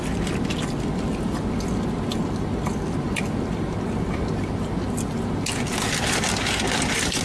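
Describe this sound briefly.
Close-up chewing and mouth sounds of a man eating barbecue pulled pork.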